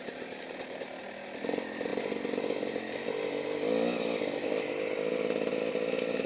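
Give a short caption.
Dirt bike engine under way on forest single track, the throttle opening and closing so the engine note rises and falls.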